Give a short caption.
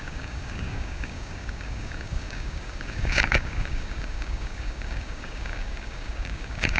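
A horse walking through tall dry grass, with hooves and stems rustling and a low wind rumble on the microphone.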